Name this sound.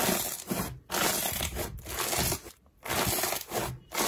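slime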